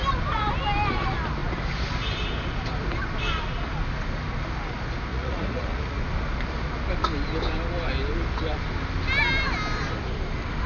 in the Park, Traffic Sound
Sony PCM D50 + Soundman OKM II
New Taipei City, Taiwan, 29 June 2012